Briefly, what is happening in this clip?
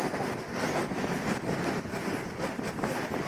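Moving train heard from a carriage: a loud, steady rumble with the rattle and clatter of wheels on the track.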